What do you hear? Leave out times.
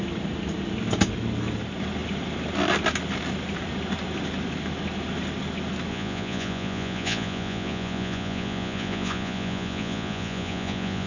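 Steady hum of a car and passing road traffic, with a few sharp clicks and a short crinkle of paper and cardboard as a fast-food box and its wrapping are handled.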